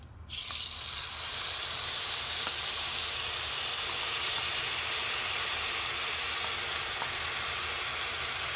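Cashew-raisin spice paste hitting hot tempering oil with cumin and dried chilli: loud sizzling that starts suddenly about half a second in and holds steady as the paste fries.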